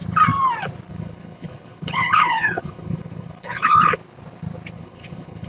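Cat meowing faintly three times, each call short and falling away in pitch, about a second and a half apart, over a low steady hum.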